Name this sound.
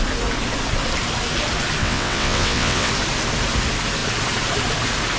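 flowing water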